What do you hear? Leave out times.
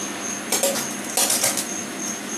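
Pizza-cutter wheel rolling through a baked pizza crust, with several clusters of sharp clicks and crunches as the wheel presses down onto the metal pizza pan.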